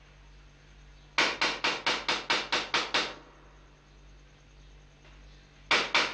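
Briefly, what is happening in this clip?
Heavy wooden door being pounded on in three bursts of about ten rapid blows each, with pauses between.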